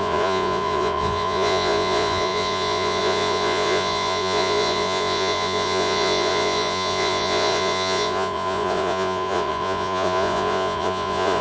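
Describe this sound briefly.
Bench drill press motor running steadily as its bit drills into a glass bottle under water.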